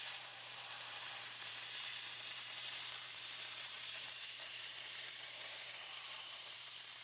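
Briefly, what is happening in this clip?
Handheld sandblaster blasting rust off a steel car door panel: a loud, steady hiss of compressed air and abrasive grit, with a faint steady low hum underneath.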